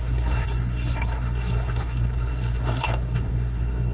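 Water poured from a plastic jug into the resin waterfall's basin, a steady pouring trickle with drips. A constant low hum runs underneath.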